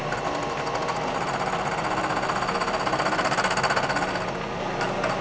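Milling machine taking a very light skim cut with a hole-saw-type cutter, mitering the end of a 4130 chromoly steel bicycle top tube at a 2-degree angle: a steady cutting noise with a fast, even ripple. The high part of the sound thins out about four and a half seconds in.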